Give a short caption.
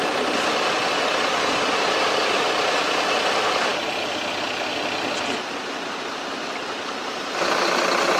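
Fire engine diesel engines idling steadily.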